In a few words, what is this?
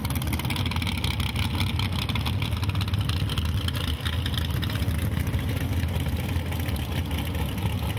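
car engine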